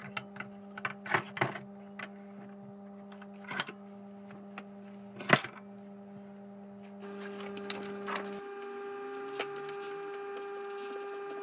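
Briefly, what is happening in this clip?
Scattered sharp metallic clicks and clinks as steel engine parts and hand tools are handled and set down while a motorcycle cylinder head is being dismantled, over a steady low hum.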